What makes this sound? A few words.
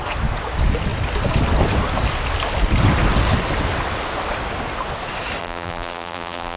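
wind noise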